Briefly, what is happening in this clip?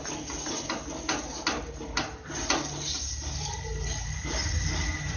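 Hand patting and pressing soft tapioca-and-chana-dal adai dough flat onto a cast-iron tawa.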